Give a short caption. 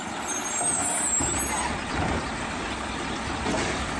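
Mack split-body automated side-loading garbage truck pulling up to the curb: its diesel engine runs with a steady low rumble that grows louder as it arrives, broken by several short, sharp air-brake hisses.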